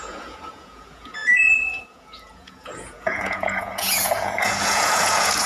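Samsung top-loading washing machine's control panel gives one short beep that steps up in pitch. About three seconds in, the water inlet opens and water starts gushing into the drum through the detergent drawer, then runs steadily.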